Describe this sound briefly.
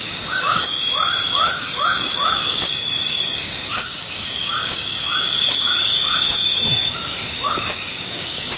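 Loud night chorus of crickets and other insects.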